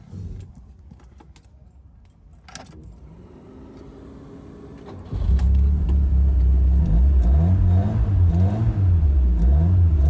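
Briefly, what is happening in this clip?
Keys jangling and clicking at the ignition.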